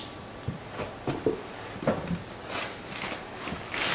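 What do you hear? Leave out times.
Handling and movement noise from a handheld camera being carried about: irregular soft knocks and rustles.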